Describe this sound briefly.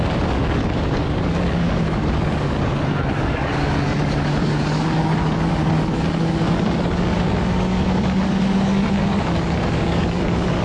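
Onboard sound of an open-wheel formula race car at speed.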